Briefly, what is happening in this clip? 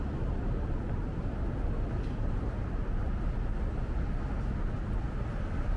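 Steady rumble of downtown city traffic.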